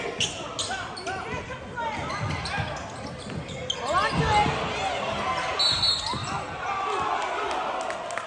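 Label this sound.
scoreboard horn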